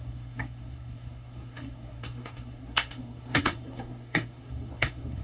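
Small screwdriver working screws out of an opened Casio Algebra 2.0 calculator's case and circuit board: sharp, irregular clicks of the metal tip against the screws and plastic, coming more often in the middle of the stretch, over a faint low hum.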